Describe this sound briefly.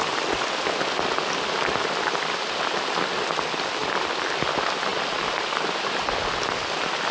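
Heavy rain lashing down on a river surface: a steady hiss, with many individual drops ticking close by.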